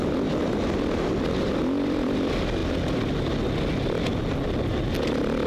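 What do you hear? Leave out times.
KTM 450 XC-W dirt bike's four-stroke single-cylinder engine running hard on a rough trail, loud and close, its pitch rising and falling with the throttle.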